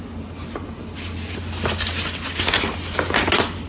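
Paper rustling as magazine pages are handled and turned, faint at first, with a few sharp crinkles of the paper near the end.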